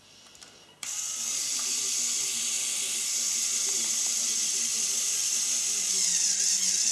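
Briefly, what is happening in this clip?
A few small plastic clicks.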